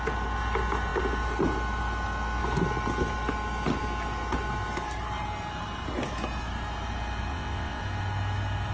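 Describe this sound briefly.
Irregular sharp clicks and cracks of plastic as a 2016 Dodge Charger headlight housing is taken apart for repair, over a steady machine whine.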